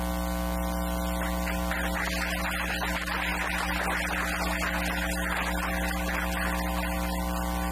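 Steady electrical mains hum with a stack of even overtones. From about one and a half seconds in to near the end, a soft rustling noise sits over it.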